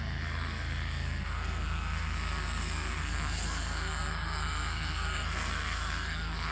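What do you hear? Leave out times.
Electric hair clippers buzzing steadily as they cut a man's hair down short.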